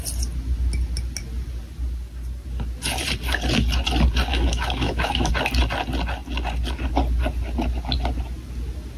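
Sugar tipped into warm milk with a few faint ticks, then a silicone spatula stirring it in a plastic bowl: a quick run of soft scraping strokes starts about three seconds in and fades near the end, the gritty scrape of sugar not yet dissolved.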